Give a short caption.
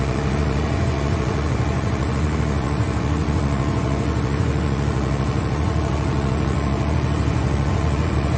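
Steady drone of hydraulic machinery running, the power unit of a scrap grab crane lifting a car shell into a car-body baler, with a few constant hum tones.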